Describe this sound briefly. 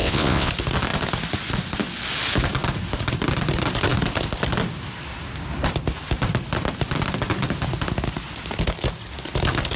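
Professional aerial fireworks display of 2.5- to 10-inch shells: a rapid, near-continuous barrage of mortar launches and shell bursts.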